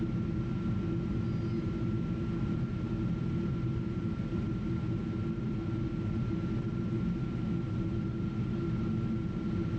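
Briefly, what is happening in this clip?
Cabin noise of a Boeing 777-200ER in the climb after takeoff: the steady drone of its Rolls-Royce Trent engines and the rush of air, heard from a seat over the wing. A deep, even rumble with one thin steady hum above it.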